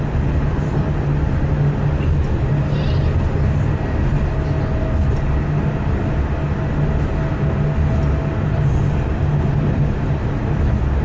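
Stadler B85600M tram running along the line: a steady low rumble of wheels and running gear, with a faint motor whine that drifts slightly lower in pitch.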